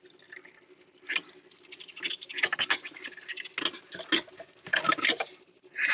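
Water from a handheld sink sprayer spattering in short, irregular spurts on a bamboo cutting board and into the sink as the board is rinsed. A faint steady hum runs underneath.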